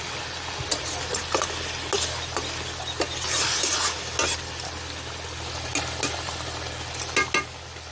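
Metal spatula stirring a simmering curry in a metal kadai: scattered sharp clinks and scrapes of metal on the pan, with a soft hiss from the gravy about halfway through.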